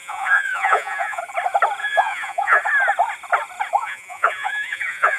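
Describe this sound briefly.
Mixed recording of rail calls (watercock, white-breasted waterhen and crake) playing as a bird lure.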